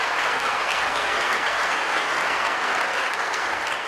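A large seated audience applauding steadily after a speech, many hands clapping at once.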